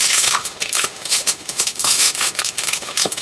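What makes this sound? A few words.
plastic wrap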